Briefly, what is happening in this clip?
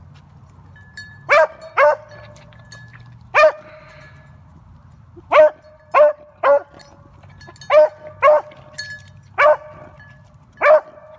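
A beagle baying while it runs a rabbit's scent trail.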